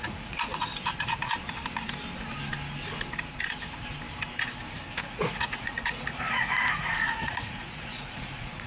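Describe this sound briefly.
Sharp metallic clicks and clinks of a hand wrench working the bolts of a motorcycle shifter bracket, coming in irregular bunches.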